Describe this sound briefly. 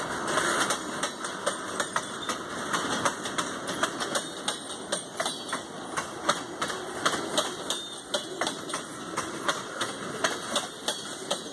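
Freight cars (covered hoppers and tank cars) rolling past close by: steel wheels on the rails making a steady running noise, with many short clicks and knocks throughout.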